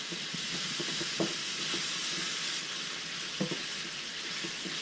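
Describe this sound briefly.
Sliced paua (abalone) and onions sizzling steadily in oil in a stainless steel pan, almost cooked, while a wooden spoon stirs them, knocking against the pan a few times.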